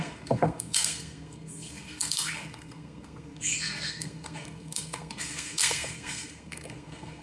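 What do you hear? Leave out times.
Hard lobster shell being cut and cracked: irregular sharp clicks and cracks with a little rustling.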